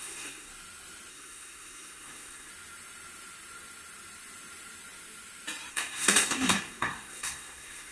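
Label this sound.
cooking pan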